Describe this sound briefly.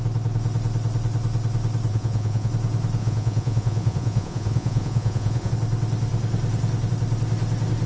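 LG AiDD inverter direct-drive washing machine in an intermediate spin at 1100 rpm: a steady low motor-and-drum hum that holds an even pitch.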